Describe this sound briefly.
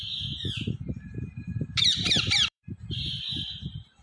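Parrots squawking and chattering in shrill, rapidly repeated bursts, with short pauses, over an uneven low rumble.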